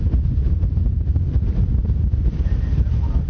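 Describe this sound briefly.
Wind buffeting the microphone on deck at sea.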